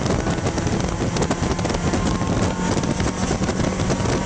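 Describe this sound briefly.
Dodge Neon ACR race car's four-cylinder engine running hard on track, heard from inside the cabin with heavy road and wind noise.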